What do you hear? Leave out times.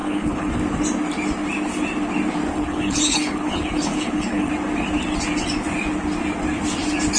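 Pencil scratching on paper in short, irregular strokes as an outline is sketched.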